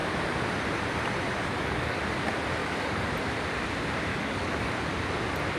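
Steady rushing noise of a waterfall, even and unbroken.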